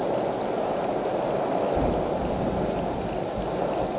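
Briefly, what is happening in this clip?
Heavy monsoon rain falling steadily on a car's roof and windscreen, heard from inside the car.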